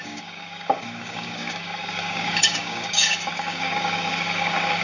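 A spoon clinks against a ceramic mug a few times, then liquid is poured from a jug into the mug, a steady pouring that builds from about one and a half seconds in.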